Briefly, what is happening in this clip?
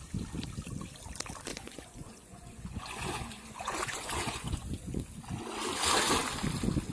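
Shallow water sloshing and splashing as men wade and work a bamboo polo fish trap, plunging it into the water and groping inside it by hand. The splashing comes in several separate surges.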